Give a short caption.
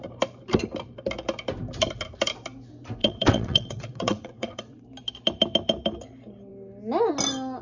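A metal spoon stirs coffee in a glass mason jar, clinking rapidly and irregularly against the glass.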